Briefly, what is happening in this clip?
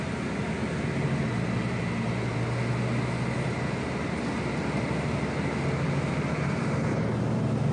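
A road vehicle on the move: a steady engine hum under even road and tyre noise.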